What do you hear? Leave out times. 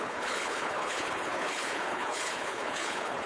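Freight train tank cars rolling past close by: a steady noise of steel wheels on rail, with clicks that keep repeating as the wheels pass over rail joints.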